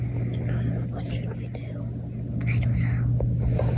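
A child whispering faintly, with a few light clicks from small plastic toy figures being handled, over a low steady hum.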